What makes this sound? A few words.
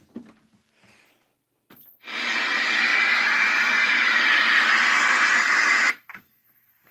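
TV static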